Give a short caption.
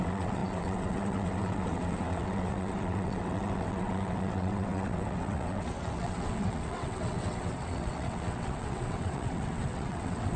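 Combine harvester running steadily while its unloading auger discharges threshed paddy grain, a constant low engine hum under a noisy mechanical din.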